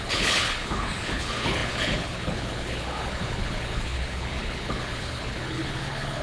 關西公有零售市場, Guanxi Township - Walking through the market
Walking through the market, Traffic sound, Traditional market
Hsinchu County, Taiwan